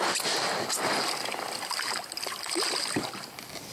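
Water splashing and dripping as a small striped bass is lifted out of the water into a kayak, with a few sharp clicks and knocks.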